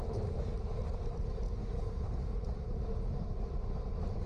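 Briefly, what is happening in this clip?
Wind rushing over a bicycle-mounted action camera's microphone while racing on a road bike, with a steady hum underneath and a few short high ticks.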